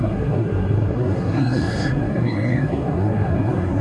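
Jet airliner cabin noise in cruise: a steady roar of turbofan engines and airflow with a constant hum. About one and a half seconds in, a brief high-pitched sound glides up and down for about a second.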